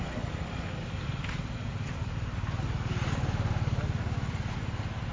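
An engine running steadily, a low even throb.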